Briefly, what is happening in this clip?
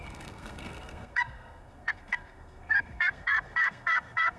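Turkey pot (friction) call yelping.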